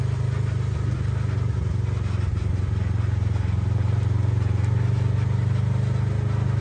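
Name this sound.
UTV engine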